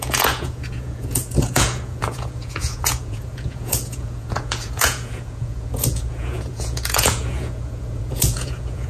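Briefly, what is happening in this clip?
Paper and card being handled during hand card-making.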